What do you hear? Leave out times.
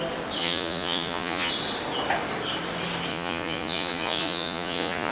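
Small birds chirping over and over in short, stepped high notes, over faint room noise.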